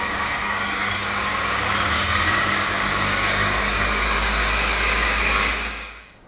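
Makita PO6000C forced-rotation polisher running steadily with its pad working compound on car paint, then switched off about five and a half seconds in.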